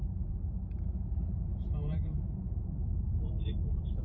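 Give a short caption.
Steady low road and engine rumble inside the cabin of a moving Mercedes SUV.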